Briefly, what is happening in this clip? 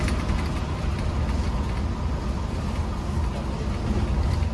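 Cabin noise inside an intercity bus at highway speed: a steady low rumble of engine and tyres with a faint steady whine. A few brief rattles or knocks cut through.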